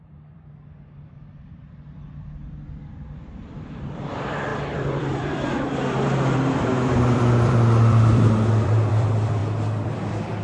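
Crop-dusting airplane flying low overhead: its engine and propeller grow steadily louder as it approaches, are loudest about seven and a half seconds in as it passes over, with the pitch sliding down, then begin to fade.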